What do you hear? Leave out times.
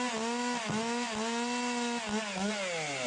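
Two-stroke chainsaw running at high revs while it cuts into a log, carving the wood. Its pitch drops and climbs back several times.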